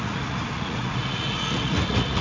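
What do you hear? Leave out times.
Dense city traffic heard from inside a moving car: steady engine and road rumble, with car horns honking again and again, including a quick run of short toots.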